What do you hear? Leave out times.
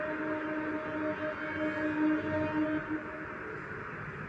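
Steady background hiss of the recording during silent meditation.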